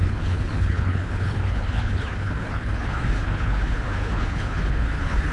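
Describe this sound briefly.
Steady city road traffic: cars driving past on a multi-lane avenue, a continuous wash of tyre and engine noise with a low hum.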